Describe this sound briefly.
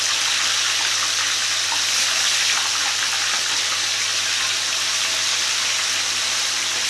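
Tofu deep-frying in hot oil in a wok.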